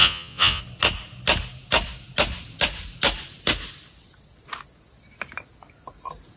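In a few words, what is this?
hammer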